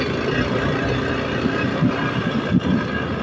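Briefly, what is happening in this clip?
Hero XPulse 200 dirt bike's single-cylinder engine running at a steady low pace while riding over a loose rocky track, with stones crunching and rattling under the tyres.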